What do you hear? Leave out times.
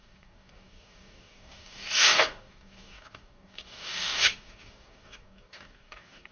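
Filling knife scraping waterproof filler along a plastered inside corner.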